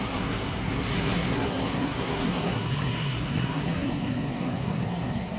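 Road traffic noise: a vehicle engine hums steadily and loudly close by, without a break.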